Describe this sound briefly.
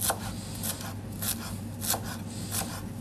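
Chef's knife chopping fresh dill on a wooden cutting board.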